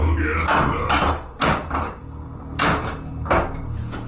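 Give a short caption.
A Stern Lightning pinball machine in play.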